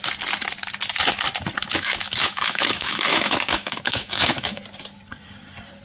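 A Yu-Gi-Oh! booster pack's foil wrapper being torn open and crinkled by hand: a dense run of crackles and rips that stops about four and a half seconds in.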